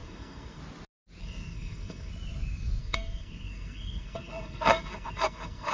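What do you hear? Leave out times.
Aluminium camp cooker being lifted off a campfire on its folding wire handle.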